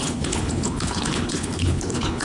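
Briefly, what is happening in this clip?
Rabbit chewing grapes close to the microphone.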